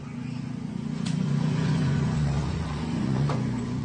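A motor vehicle engine running close by, swelling to its loudest mid-way and then easing off. Two sharp clicks sound over it, about a second in and near the end.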